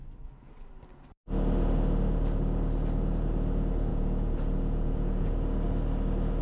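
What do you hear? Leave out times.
Farm machinery engine running.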